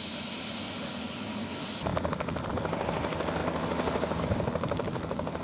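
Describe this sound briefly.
Light two-bladed helicopter running on the ground: a steady high turbine whine over the rotor noise.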